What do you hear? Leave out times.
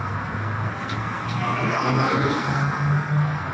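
Cars passing close by on the road.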